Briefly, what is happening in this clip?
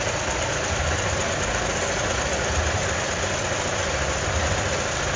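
Car wash machinery running steadily: a motor's uneven low rumble under a constant hiss.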